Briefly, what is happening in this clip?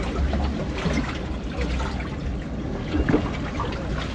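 Sea water lapping and trickling against the hull of a small wooden fishing boat, over a steady low rumble.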